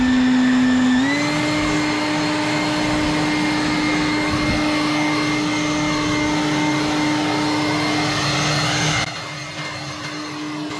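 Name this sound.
leaf blower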